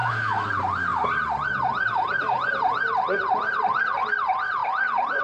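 Police car siren in a fast yelp, a loud wailing tone sweeping up and down three to four times a second without a break.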